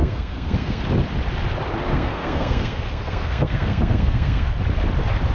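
Wind buffeting the microphone in irregular gusts over a steady rush of surf.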